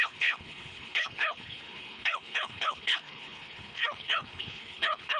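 Cavalier King Charles Spaniel barking: about sixteen short, sharp barks in quick runs of two to four.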